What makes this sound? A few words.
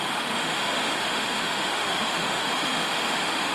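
stream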